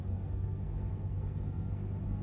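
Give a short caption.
Vehicle engine and road noise heard from inside the cabin while driving, a steady low drone whose pitch shifts a few times as the engine load changes.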